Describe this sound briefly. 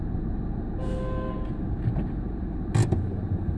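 Automatic tunnel car wash machinery running, heard from inside the car: a steady low rumble with water spraying on the glass.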